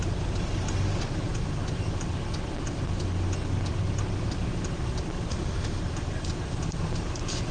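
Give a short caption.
Car cabin sound while driving: steady low engine and road rumble.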